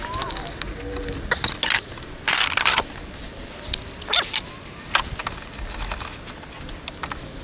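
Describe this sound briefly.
Hand ratchet with a 10 mm socket clicking in short runs as the battery bracket and terminal bolts are worked loose. Metal tools clink and knock against the fittings now and then.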